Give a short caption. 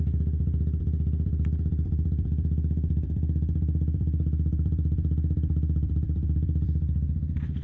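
Sinnis Hoodlum motorcycle started on the electric starter: a brief crank.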